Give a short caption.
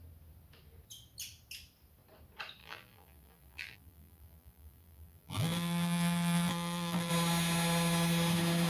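A few light taps and clicks.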